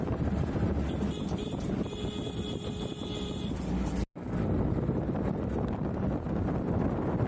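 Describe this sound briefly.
Riding inside a moving auto-rickshaw: its small engine drones steadily under rushing road and wind noise.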